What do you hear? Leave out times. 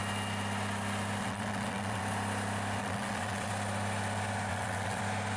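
Diesel engines of a Loram rail grinder train running in a steady, unchanging drone as the train passes slowly, with a constant low hum.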